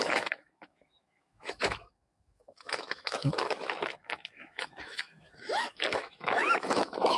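Crinkling, rustling plastic wrapping as garments are handled, in several bursts with short pauses between.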